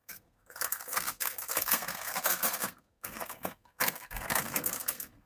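Plastic bag of cornflour crinkling and rustling as it is handled and shaken over a bowl of chicken, in two stretches of about two seconds each with a short pause between.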